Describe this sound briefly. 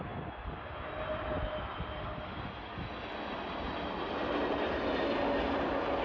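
Airbus A320 airliner's jet engines on final approach.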